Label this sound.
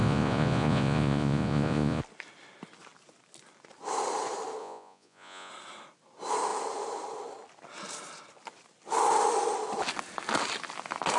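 breathing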